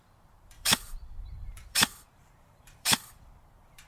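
KWA KM4 airsoft electric rifle firing single shots: three sharp cracks about a second apart.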